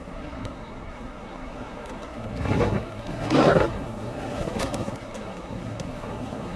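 Longboard wheels rolling over a path, a steady rumble that swells louder twice about three seconds in as the board crosses rougher ground.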